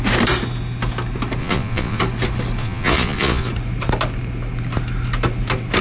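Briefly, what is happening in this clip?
Scattered clicks and knocks of plastic and metal as a desktop computer's side cover is lifted off and the old mechanical hard drive is unplugged and worked out of its plastic drive caddy, over a steady low hum.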